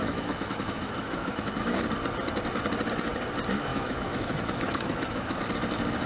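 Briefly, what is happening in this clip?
Dirt bike engine running on a rocky downhill trail, the revs rising and falling as the rider works the throttle.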